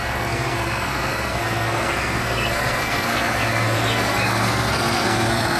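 New Holland farm tractor's diesel engine running steadily under load as it pulls a harrow through tilled soil. The sound cuts off abruptly at the end.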